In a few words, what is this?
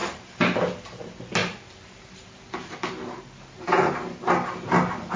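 fabric and scissors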